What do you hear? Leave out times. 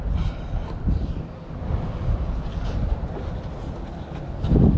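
Wind rumbling on the microphone while a blue rope is handled and tied around a wooden deck railing.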